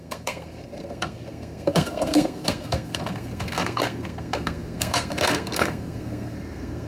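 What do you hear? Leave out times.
Plastic lid of a Ninja blender pitcher being fitted and locked shut.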